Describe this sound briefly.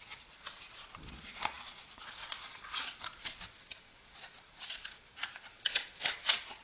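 SSD retail packaging being handled: cardboard and a plastic tray rustling and crackling.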